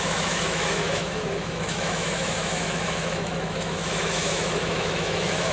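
Fire truck engine running steadily under load, a constant low drone, with a hiss on top that swells and fades.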